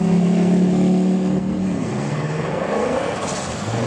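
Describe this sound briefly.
Car engines revving and driving past, their pitch rising and falling again and again.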